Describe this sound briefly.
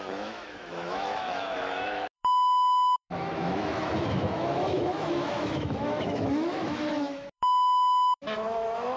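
Rally car engines revving hard, pitch climbing and dropping again and again through gear changes.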